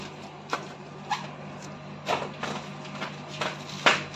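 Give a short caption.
Irregular knocks and crinkles, about a dozen in all, from handling the plastic-wrapped, polystyrene-packed washing machine, over a faint steady hum.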